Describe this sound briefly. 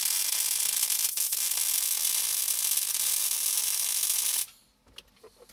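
Electric arc welding on a cracked steel tractor seat bracket.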